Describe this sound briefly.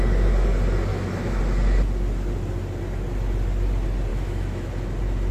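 New tugboat under way: its engines run with a loud, steady low rumble and hum over the churning of the propeller wash behind the stern.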